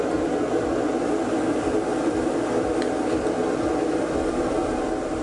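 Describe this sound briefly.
Gas torch burning with a loud, steady rushing noise as it heats a bundle of chainsaw chain.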